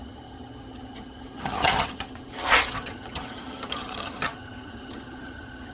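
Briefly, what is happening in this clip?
Plastic CD player parts being handled and fitted by hand.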